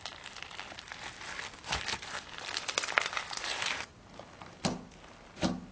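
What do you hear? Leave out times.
Clear glitter slime packed with foam beads being squished, stretched and pressed by hand, giving irregular crunchy crackling and popping.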